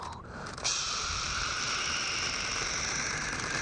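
Jet noise: a steady hissing whine that starts abruptly about a second in and holds level.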